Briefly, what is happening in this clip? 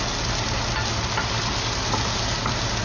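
Sliced onions and garlic sizzling steadily in a nonstick frying pan, stirred with a wooden spoon that gives small scrapes and taps now and then.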